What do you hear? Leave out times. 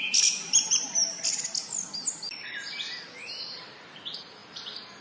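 Wild songbirds singing in forest.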